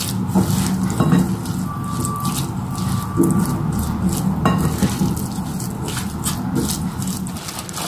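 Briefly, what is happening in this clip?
Wooden spoons stirring and scraping sticky rice mixed with tuna and mayonnaise in a glass bowl, with light clicks.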